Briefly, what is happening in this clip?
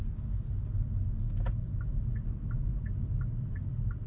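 Hyundai Kona Hybrid driving: a steady low rumble of tyres and road.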